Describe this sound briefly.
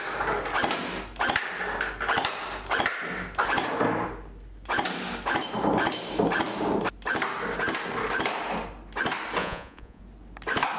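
SKD M4 electric gel blaster firing in long rapid-fire bursts, its motor and gearbox cycling with a fast string of shots, while gel balls strike and scatter paper cups. The bursts are broken by about five short pauses.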